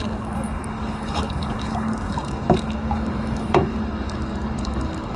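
Water sloshing and dripping as a crucian carp is handled in a landing net at the water's surface, with two sharp knocks, the louder about four seconds in, over a steady low hum.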